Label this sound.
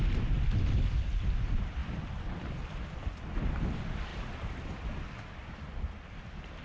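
wind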